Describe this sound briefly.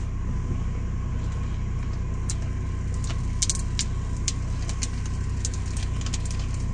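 BMW X5 E53 engine idling steadily, heard from inside the cabin as a low hum.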